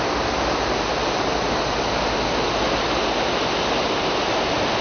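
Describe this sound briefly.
Mountain stream rushing over rocks in whitewater: a steady, even roar of water.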